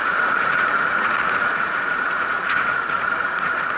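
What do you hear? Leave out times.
Wind and tyre-on-tarmac noise picked up by a Drift HD170 Stealth action camera riding on a road bike during a descent, a steady rush with a steady high hum in it. A few sharp knocks from bumps in the road break through, and the noise slowly gets quieter.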